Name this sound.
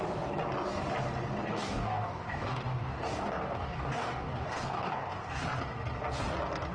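gas fire jets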